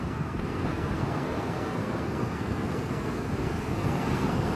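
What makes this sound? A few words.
ocean waves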